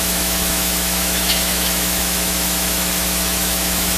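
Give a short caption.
Steady electrical mains hum, a low buzz with an even hiss behind it.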